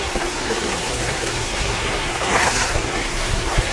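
Steady rush of water running through a fish-farm sump system, with the low steady hum of the above-ground sump pumps underneath. A brief louder sound rises over it about two and a half seconds in.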